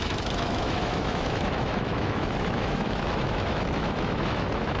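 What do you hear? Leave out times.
Racing kart engine driven hard round the track over steady wind and road noise.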